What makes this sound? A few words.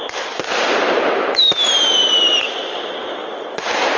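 fireworks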